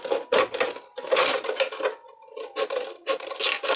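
Scissors snipping through the thin wall of a plastic drink bottle, cutting it into strips: a series of short, irregular snips with the plastic crackling, and a brief pause about halfway through.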